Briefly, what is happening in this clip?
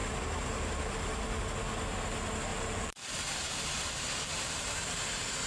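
Parked Mercedes-Benz intercity coach running at idle: a steady low diesel hum under a constant hiss.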